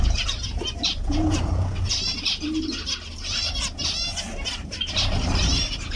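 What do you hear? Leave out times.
A flock of zebra finches calling non-stop, many short high call notes overlapping in a constant chatter, with a few soft low thumps.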